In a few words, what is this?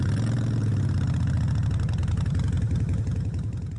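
motorcycle engine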